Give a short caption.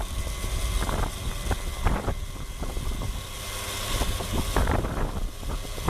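Suzuki FZ50 moped's small two-stroke engine running under way, its pitch rising gently as the moped picks up speed.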